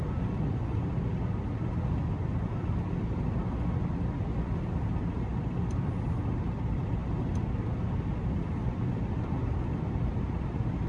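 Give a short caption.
Steady low rumble of a car driving along the road at an even speed: tyre and engine noise.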